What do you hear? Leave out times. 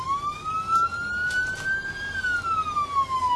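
Ambulance siren sounding a wail.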